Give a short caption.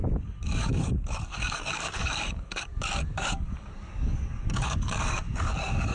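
Steel brick trowel scraping and knocking wet mortar on a brick course, in several short bursts of strokes, over a steady low rumble.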